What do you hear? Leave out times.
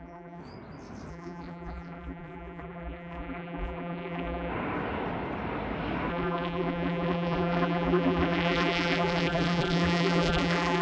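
The four Rolls-Royce Trent 900 jet engines of a British Airways Airbus A380 on final approach pass low overhead.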